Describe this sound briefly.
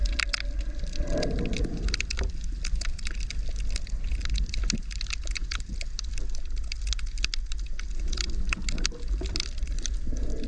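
Underwater sound recorded through a camera housing: a steady low rumble of water moving against the housing, with many scattered sharp clicks and crackles and occasional gurgling swells.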